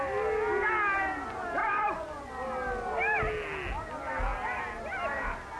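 A ringside crowd of spectators yelling. Several voices overlap in long calls that rise and fall in pitch.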